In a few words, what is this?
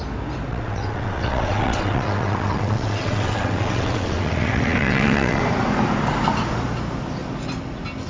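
vehicle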